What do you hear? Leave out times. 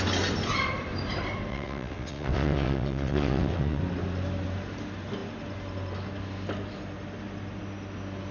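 Volvo FH 540 truck's diesel engine pulling away under the load of a full hooklift container of scrap metal.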